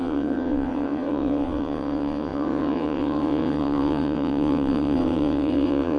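Ecovacs Deebot O950 robot vacuum cleaning a rug with Carpet Boost on: a steady suction-fan rush with a constant low hum, dipping slightly for a moment about one and a half seconds in.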